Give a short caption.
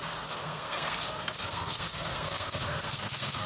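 Pruning shears snipping twigs on a ficus bonsai: a quick run of short, crisp snips with rustling of branches and leaves.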